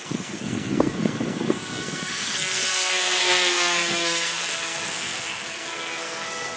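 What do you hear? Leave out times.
Bixler 2 RC plane's electric pusher motor and propeller whining as it flies past.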